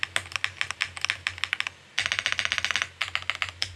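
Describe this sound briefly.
Fast typing on a Chilkey ND75 aluminium mechanical keyboard fitted with Gateron EF Dopamine Blue linear switches.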